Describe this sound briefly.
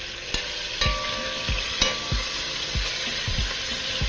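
Chunks of pork sizzling steadily as they brown in hot fat in a pot.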